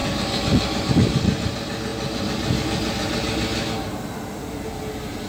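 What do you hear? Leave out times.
A loaded rail train of flat wagons carrying long rails rolls slowly past.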